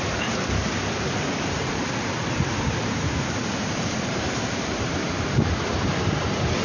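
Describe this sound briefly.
Sea surf washing onto the shore: a steady, continuous rush of waves with no distinct breaks.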